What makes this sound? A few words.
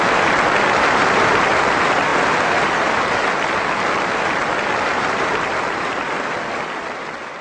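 audience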